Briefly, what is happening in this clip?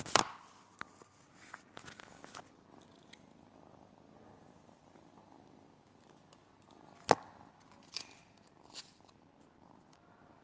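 Tabby cat purring close to the microphone.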